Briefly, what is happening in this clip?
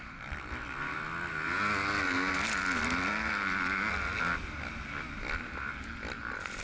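Yamaha YZ250F single-cylinder four-stroke motocross engine running hard under the rider, its pitch climbing and dropping in repeated surges as the throttle is worked. Wind rumble over the onboard microphone.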